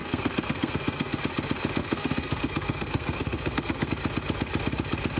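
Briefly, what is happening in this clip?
Honda CRF150R's freshly rebuilt four-stroke single-cylinder engine idling with a steady, even exhaust pulse, running smoothly.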